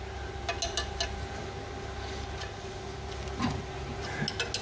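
Scattered light metallic clinks of a spanner on a diesel injector's fuel line nut, loosened to bleed air from the injector. There is a cluster of taps about a second in, one near the middle and a quick run of three near the end, over a faint steady hum.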